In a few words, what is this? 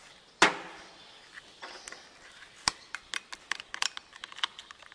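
stirring utensil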